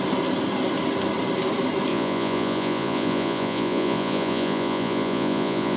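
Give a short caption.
Steady machine hum with a hiss, carrying a few faint level tones, with a few faint light ticks.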